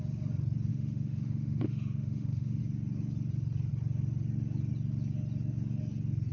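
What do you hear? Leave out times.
An engine running steadily, a low even hum with no change in speed.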